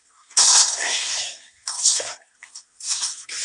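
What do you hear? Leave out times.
Soaked rice being rinsed: water pouring and splashing in several bursts.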